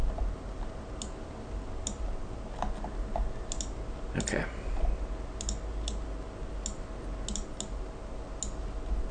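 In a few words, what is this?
mouse click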